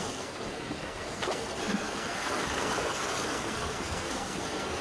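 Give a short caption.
Rough sea's waves breaking and rushing up the beach.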